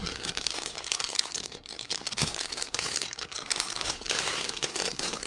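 Foil-lined Lay's potato chip bag crinkling continuously as it is handled and folded closed by hand.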